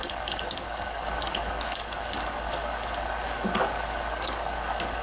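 Light metallic clicks and taps of small parts being handled as a threaded extension is screwed by hand onto an electric motor's mounting bolt, over a steady hiss, with a sharper knock near the end.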